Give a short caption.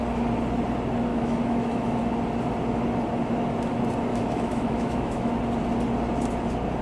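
Steady cabin hum inside an N700A Shinkansen car standing at the platform: an even drone with a constant mid-low tone and a low rumble underneath.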